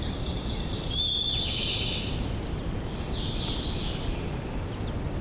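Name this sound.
songbird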